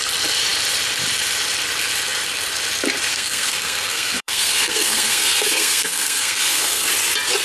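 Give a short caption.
Curry paste and sliced garlic sizzling in hot oil in an aluminium pot, stirred with a metal spoon that scrapes and taps against the pot.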